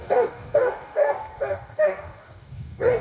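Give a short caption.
Plott hound barking at bay at a wild boar.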